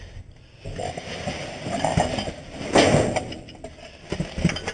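Black plastic garbage bags rustling and crinkling as hands rummage through them, loudest about three seconds in, followed by a few short clinks and knocks of items being shifted.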